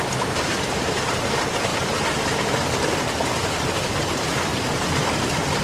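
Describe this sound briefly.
Water running and trickling steadily.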